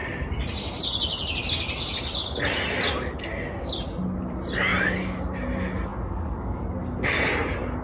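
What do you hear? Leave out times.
Birds chirping in the background.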